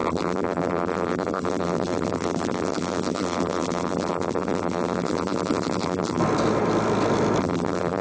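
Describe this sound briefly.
Tractor-trailer's diesel engine and tyre noise heard from inside the cab while cruising, a steady drone.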